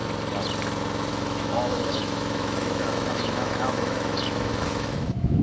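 A steady machine hum made of several even tones, with faint voices over it. About five seconds in it cuts off abruptly to uneven, low outdoor rumbling and rustling.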